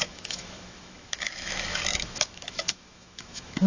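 Cardstock and small crafting tools handled on a desk: scattered paper rustles and light clicks, with one sharper click a little past halfway.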